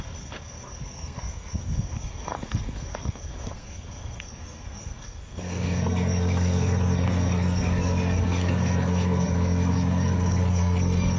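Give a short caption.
Insects trilling with a fast, steady pulse over an uneven low rumble.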